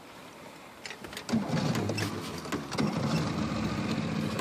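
A boat motor starts about one and a half seconds in and then runs steadily. A few sharp knocks come over it, the loudest about three seconds in.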